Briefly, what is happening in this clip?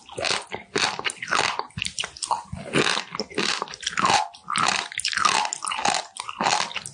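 Close-miked chewing of raw warty sea squirts (Styela plicata).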